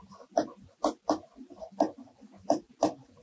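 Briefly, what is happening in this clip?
Stylus tapping and scraping on a pen tablet while writing by hand.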